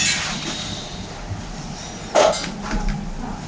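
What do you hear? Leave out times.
Two short hisses.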